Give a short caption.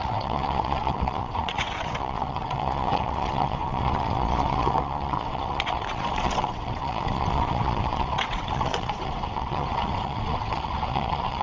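Old Town Vapor kayak hull pushing through thin, broken lake ice, with ice fragments scraping and knocking along the hull over heavy wind rumble on the microphone.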